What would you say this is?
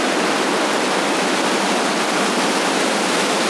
Soundscapes > Nature
Wind gusts building and declining in a grove of Eucalyptus trees on the lee side of a hill. Mic pointed up at the canopy and shielded from the wind by a tree and my body.